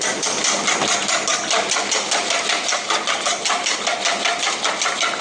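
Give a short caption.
Wire balloon whisk beating egg mixture in a stainless steel bowl.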